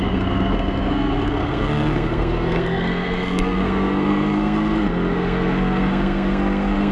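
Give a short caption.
Motorcycle engine at speed on a track, heard from a camera mounted on the bike. Its pitch repeatedly climbs under acceleration and falls off into corners, with several abrupt drops in pitch at gear changes.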